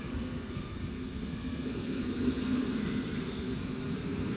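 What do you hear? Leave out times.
PKP Intercity passenger coaches rolling past on the station track: a steady rumble of steel wheels on the rails.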